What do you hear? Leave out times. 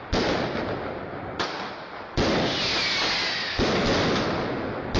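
New Year's Eve fireworks and firecrackers going off in quick succession: about a dozen sharp bangs, each trailing off in a long echo, with several falling whistles among them.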